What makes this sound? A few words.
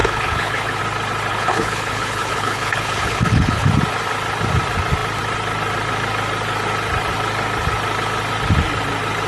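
car engine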